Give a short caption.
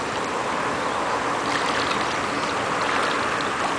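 Canada geese giving short honks now and then over a steady background wash of water noise.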